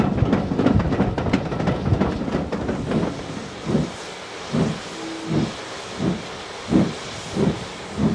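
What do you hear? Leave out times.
Steam train heard from on board, running with a steady rumble and wheel rattle.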